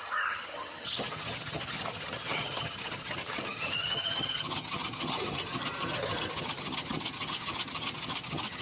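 A woven hand fan flapped fast over a charcoal fire, giving a steady pattering crackle. A bird gives one short whistle about three and a half seconds in.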